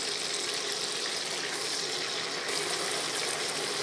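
Flour-coated chicken pieces sizzling as they fry in melted butter and oil in a saucepan: a steady hiss.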